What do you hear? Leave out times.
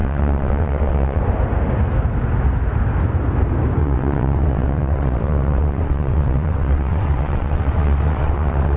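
Jet engines of a Boeing 737-800 airliner rumbling steadily as it climbs away after takeoff. The sound is a deep, even rumble.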